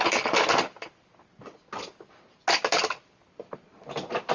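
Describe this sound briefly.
Small makeup items clattering and knocking together as they are rummaged through and packed back into a makeup container. The sound comes in irregular bursts of clatter, with single clicks and knocks in between.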